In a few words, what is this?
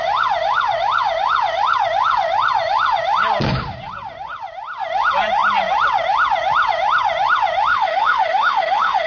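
siren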